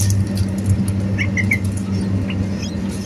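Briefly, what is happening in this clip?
Bulbul chicks giving short, high begging chirps, scattered and irregular, as they gape for food. A low steady hum runs underneath.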